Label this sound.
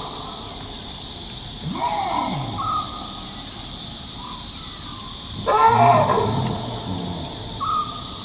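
baboon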